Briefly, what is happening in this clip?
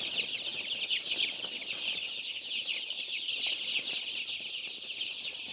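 A dense, continuous chorus of peeping from hundreds of baby chicks crowded together in a brooder, with countless high-pitched peeps overlapping without pause.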